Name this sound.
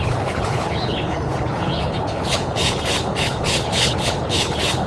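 woodpecker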